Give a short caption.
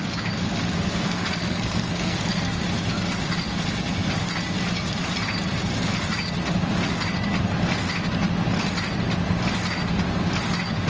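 Die-cutter waste extraction and shredding system running, with a loud steady machine hum.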